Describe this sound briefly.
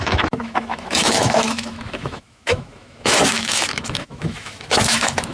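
A car tyre rolling slowly over a series of objects and crushing them: cracking, crunching and splintering, with a spray of liquid in the first crush and packets of dry instant ramen noodles crunching under the tread later. The crushes come in several separate clips divided by abrupt cuts.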